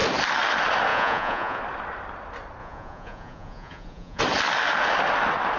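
Ruger PC Carbine 9mm firing two shots about four seconds apart, each a sharp crack followed by a long echoing decay. Fainter cracks are heard between the shots.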